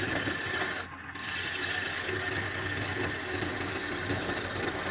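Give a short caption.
Wood lathe running with a steady low motor hum while a flat steel chisel scrapes and cuts the spinning wooden blank, giving a continuous rasping that drops away briefly a few times.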